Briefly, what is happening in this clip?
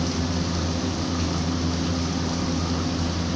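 Steady rain falling, an even hiss with a constant low hum underneath.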